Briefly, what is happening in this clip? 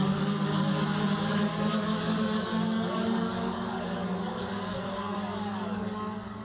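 A pack of touring race cars running hard together, several engines at once with pitches rising and falling against each other.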